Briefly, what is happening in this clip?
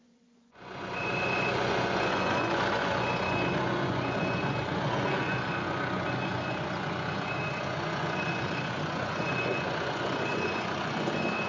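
TYM T654 compact tractor's diesel engine running as the tractor moves off.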